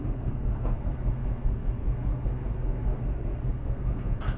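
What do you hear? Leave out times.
A steady low hum.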